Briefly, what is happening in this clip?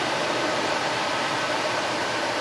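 Steady interior noise of a streetcar: a constant rush of fan and air-conditioning air with faint steady tones underneath.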